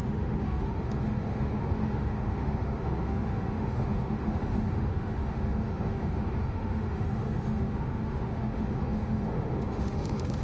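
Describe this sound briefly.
Steady engine and tyre rumble of a car driving on a highway, heard from inside the cabin.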